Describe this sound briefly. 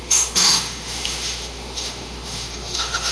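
A plastic mould being handled over dry moulded sand-cement shapes, making scattered scrapes, taps and rustles.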